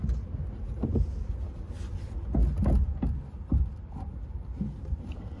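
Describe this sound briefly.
Metal parts and fittings being handled: irregular clicks, knocks and scrapes.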